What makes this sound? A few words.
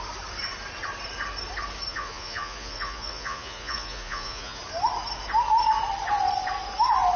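birds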